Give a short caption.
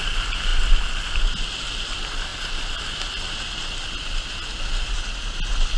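Steady rush of a mountain river flowing over rocks and small falls, with an uneven low rumble underneath and a few faint clicks.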